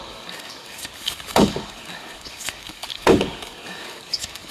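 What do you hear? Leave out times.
An axe chopping into a fallen log.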